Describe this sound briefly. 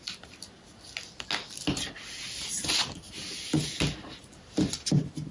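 Light handling sounds of craft pens and a cutting mat on a tabletop: scattered short taps and clicks.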